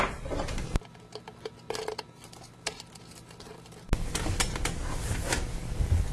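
Clattering and knocking of small hard objects handled on a bench top, over a loud steady hiss. The sound drops suddenly to much quieter about half a second in, then jumps back just before the middle.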